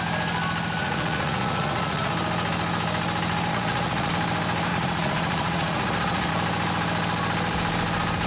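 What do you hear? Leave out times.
Small stationary diesel engine running steadily, driving a Parker hydraulic pump on a drilling rig through a spinning shaft coupling, with an even hum.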